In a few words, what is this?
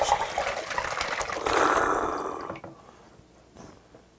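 liquid pouring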